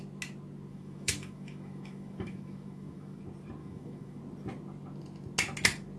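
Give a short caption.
Plastic joints and parts of a Papa Toys PPT-02 Fire Engine transforming figure clicking and snapping as it is folded from vehicle into robot mode: irregular short clicks.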